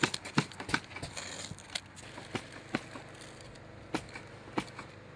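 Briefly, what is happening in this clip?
Pneumatic roofing nailer firing nails into asphalt cap shingles along a roof ridge: a string of single sharp shots at irregular intervals.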